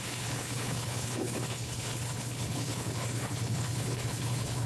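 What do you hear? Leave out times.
Bacon sizzling and frying in a pan, a steady hiss with a few light clicks.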